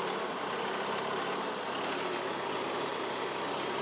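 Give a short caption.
New Holland L425 skid steer's four-cylinder Wisconsin engine running steadily just after a choked cold start, with a couple of sharp clicks.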